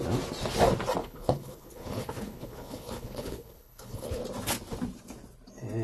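Rustling of a cloth cover being pulled off a desktop 3D printer, with irregular knocks and bumps from handling the printer's casing, and a sharper knock near the end.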